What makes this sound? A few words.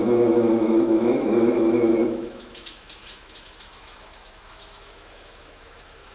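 trumpet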